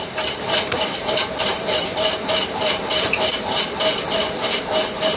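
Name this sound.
smartphone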